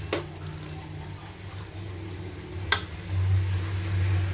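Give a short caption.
Metal spatula clanking and scraping against a steel wok while stir-frying vegetables, with irregular sharp clinks over a steady low hum.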